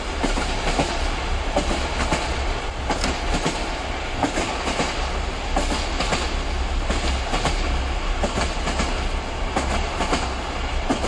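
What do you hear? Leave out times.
Steady rumble and rattle of a moving vehicle, with a strong low drone and irregular clicks and knocks throughout.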